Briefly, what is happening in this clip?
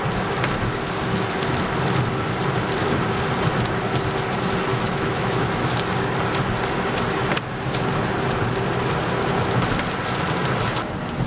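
Car driving at highway speed, heard from inside the cabin: steady engine and tyre drone with wind noise, and scattered sharp ticks.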